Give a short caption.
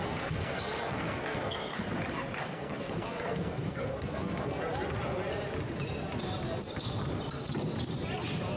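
A basketball game in a gym: a basketball dribbled on a hardwood floor and the busy sounds of play, under indistinct shouts and talk from players and onlookers that echo around the hall.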